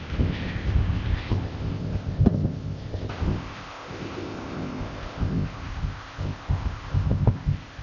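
Wind buffeting the microphone in uneven gusts of low rumble. About three seconds in, the background noise changes abruptly.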